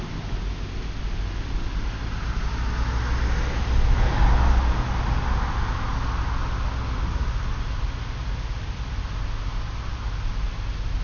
Ankaran, Slovenia - border area
winds through poplar tree, cars and motorbikes traffic, no stopping, no brakes, no driving off, just abandoned houses with already visible decay ... everything seemingly fluid nowadays